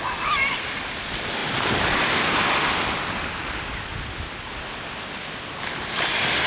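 Ocean surf breaking and washing up on a sandy beach, with wind buffeting the microphone. A wave breaks and swells up about two seconds in, and another builds near the end.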